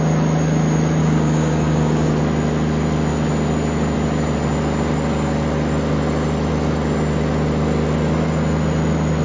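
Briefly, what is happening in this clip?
Old excavator's diesel engine running steadily, with a thin high whine above it.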